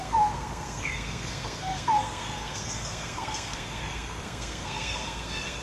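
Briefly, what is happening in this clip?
Birds calling.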